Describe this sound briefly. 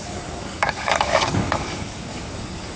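Plastic bottle and containers being handled.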